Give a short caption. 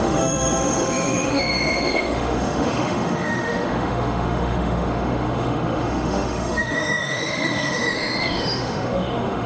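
JR East GV-E400 diesel-electric railcar running through the station, its engine giving a low steady hum under the rumble of wheels on the rails, which swells as it passes.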